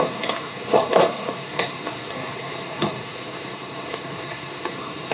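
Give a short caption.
Scattered light clicks and taps of a metal hook tool and fingers working rubber bands on a plastic loom's pegs, irregular and sparse.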